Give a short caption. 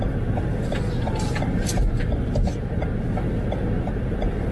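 Car cabin noise at low speed: engine and tyre rumble.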